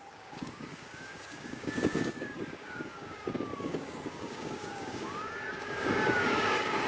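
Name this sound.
siren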